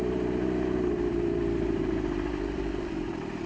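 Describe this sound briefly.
Kawasaki Ninja H2's supercharged inline-four idling steadily at a standstill.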